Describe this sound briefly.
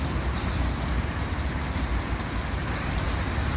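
Steady outdoor background noise: a low, fluctuating rumble under an even hiss, with no distinct event standing out.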